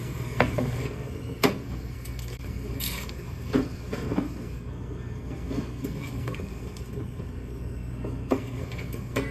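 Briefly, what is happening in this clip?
Automatic cup-sealing machine in use.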